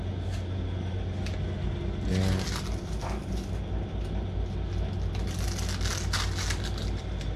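Metal lathe running with a steady hum, and emery cloth rasping against a turned steel part in two stretches, about two seconds in and again around five and a half seconds in.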